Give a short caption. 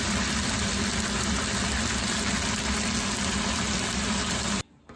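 Spicy stir-fried pork and vegetables sizzling steadily in a frying pan.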